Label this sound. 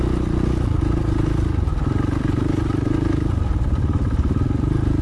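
dirt bike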